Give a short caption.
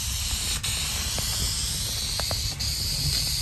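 Aerosol spray can hissing steadily as it sprays a clear gloss finish onto a hardwood tabletop, over a low rumble.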